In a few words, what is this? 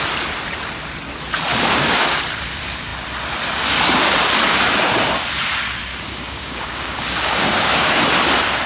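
sea waves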